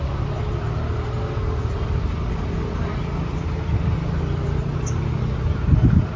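Diesel-electric locomotive running at low power as it rolls slowly in at the head of a passenger train, a steady deep engine drone with a faint higher hum. A few heavy low knocks come about five and a half seconds in.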